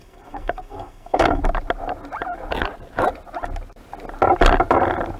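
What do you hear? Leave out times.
Underwater noise picked up through a camera housing on a speargun: irregular knocks, scrapes and rushes of water as a speared fish is hauled in on the shaft line and handled.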